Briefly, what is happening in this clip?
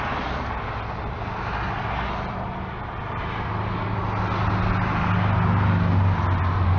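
Steady freeway traffic heard from above: a continuous hiss of tyres on concrete with cars passing in a constant stream.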